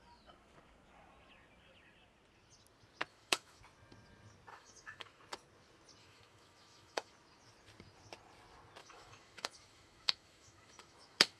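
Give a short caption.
Hands slapping and patting a lump of wet potter's clay while it is gathered and shaped into a block.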